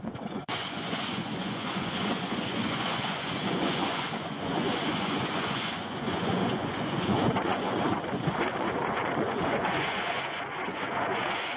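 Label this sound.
wind and waves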